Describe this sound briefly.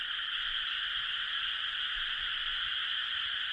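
A dense chorus of many frogs calling at once from rice paddies, their overlapping calls merging into a steady, unbroken high-pitched drone.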